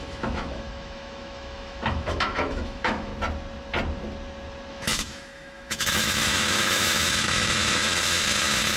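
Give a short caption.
MIG welder stitch-welding a thin sheet-steel floor reinforcement plate.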